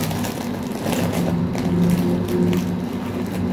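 Rustling and crinkling of packaging handled by hand while searching through a kit's contents, in short irregular strokes over a steady low hum.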